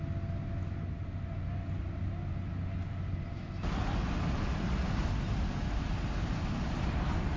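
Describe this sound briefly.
Diesel road-construction machinery (asphalt road rollers and a paver) running steadily.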